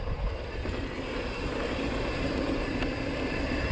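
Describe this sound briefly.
Wind rushing over a helmet-cam microphone while a downhill mountain bike rolls fast over a dry dirt jump trail, the knobby tyres rumbling and the bike rattling over the rough ground.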